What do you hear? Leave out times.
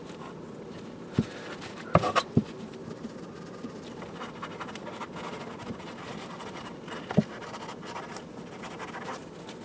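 Hand-cleaning of a crystal radio's hard black panel and its metal fittings: scratchy scrubbing and rubbing with steel wool and a cloth.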